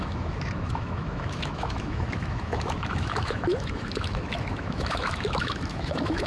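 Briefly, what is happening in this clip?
River water running steadily.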